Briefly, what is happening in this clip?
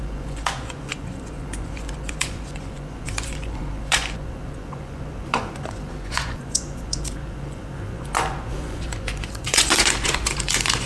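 Hands handling a smartphone, its accessories and their packaging: scattered clicks and taps as pieces are picked up and set down.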